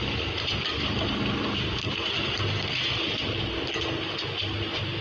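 Badminton rally: sharp, irregular clicks of rackets striking the shuttlecock and players' shoes on the court, over a quiet arena background.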